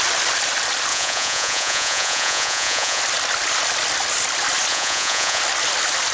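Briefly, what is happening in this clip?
Small garden waterfall steadily splashing and trickling over stacked rocks into a pond.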